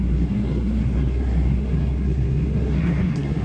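Steady low rumble inside the cabin of a Boeing 737-800 airliner, the drone of the aircraft's engines and air-conditioning heard from a window seat.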